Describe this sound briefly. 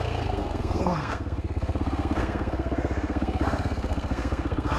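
Dirt bike engine running at low speed from the rider's seat.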